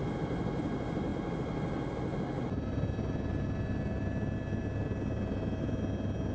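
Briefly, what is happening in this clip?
Helicopter turbine engine and rotor running, heard from inside the cabin as it air-taxis and climbs out: a steady whine of several tones over a low rotor drone.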